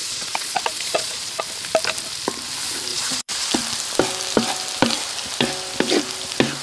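Chopped garlic sizzling in hot oil in a steel wok while a wooden spatula stirs it, knocking and scraping against the wok. In the second half several of the knocks leave the wok ringing briefly.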